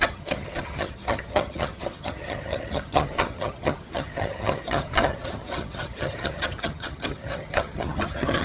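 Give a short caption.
Paintbrush being scrubbed over a rough papier-mâché rock surface, working acrylic paint into it.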